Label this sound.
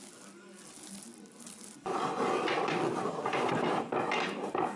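wood strips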